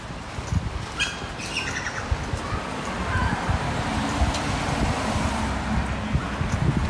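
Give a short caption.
Birds calling in street trees, a few short sweeping chirps and calls.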